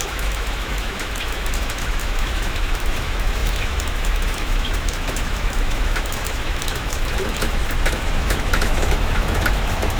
berlin, sanderstraße: vor eckkneipe - the city, the country & me: in front of a pub
under the porch of the pub
the city, the country & me: june 5, 2012
99 facets of rain
Berlin, Germany, 5 June